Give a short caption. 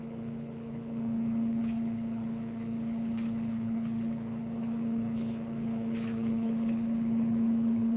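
Trailer-mounted leaf vacuum loader running steadily at work, a constant engine-and-fan drone with a strong hum.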